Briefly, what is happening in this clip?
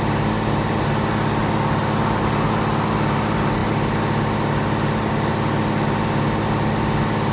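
Scania L113CRL bus's rear-mounted 11-litre six-cylinder diesel engine idling steadily, heard from inside the saloon, with no revving or gear changes.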